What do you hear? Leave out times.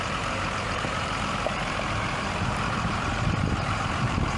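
Cummins ISB 5.9-litre inline-six turbo diesel in a Ford F650 truck, running steadily.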